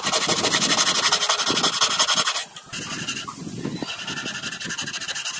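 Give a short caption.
Rapid, steady sanding of metal, a dense scraping rub, in several stretches broken by a few short pauses.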